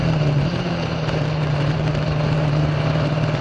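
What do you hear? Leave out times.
Onboard sound of a Formula Ford 1600's Ford Kent 1.6-litre four-cylinder engine running hard at racing revs.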